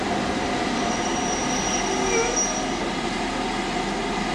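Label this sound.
steam locomotive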